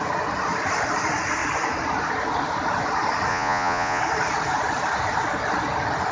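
Ganges river rapids rushing past: a steady, even roar of fast whitewater.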